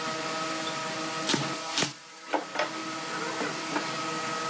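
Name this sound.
drill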